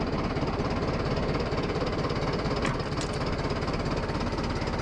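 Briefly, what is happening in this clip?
Case 830 tractor engine running steadily, heard from the driver's seat as the tractor drives off pulling a loaded manure spreader.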